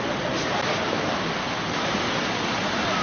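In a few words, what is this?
ambient noise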